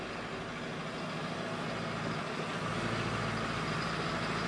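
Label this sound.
tractor engine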